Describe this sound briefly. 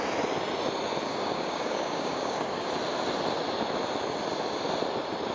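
A large Cock Brand anar (ground fountain firework) burning: a steady rushing hiss of spraying sparks.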